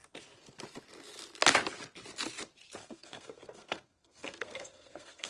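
Cardboard and plastic product packaging rustling and crinkling as it is handled and opened by hand, with a louder tearing rustle about one and a half seconds in.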